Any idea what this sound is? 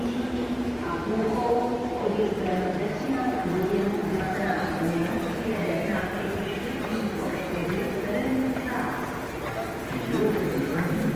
Soundscapes > Urban
Prague - Praha central station
Enregistrement gare de Prague / recording at Praha central station. Summer 2024
Announcement, Gare, Railway, Station, Train